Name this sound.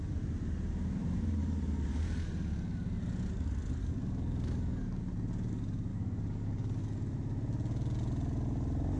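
ATV engine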